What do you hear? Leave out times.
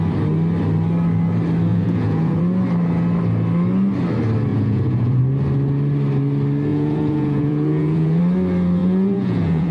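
1999 Polaris trail snowmobile's two-stroke engine running under way, its pitch rising and falling with the throttle.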